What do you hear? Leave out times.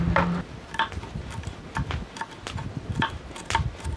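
Kitchen knife cutting a green bell pepper on a wooden cutting board: a few slower slicing strokes.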